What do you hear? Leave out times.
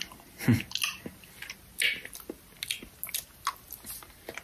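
A person chewing a sweet with wet mouth smacks and small clicks.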